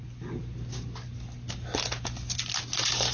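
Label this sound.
card pack wrapper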